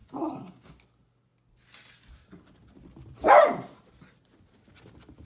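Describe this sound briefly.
Elderly West Highland white terrier giving three short barks while chasing a laser dot in play.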